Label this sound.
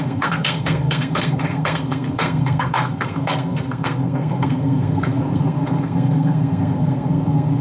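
cookware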